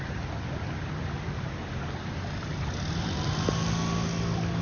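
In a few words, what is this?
motor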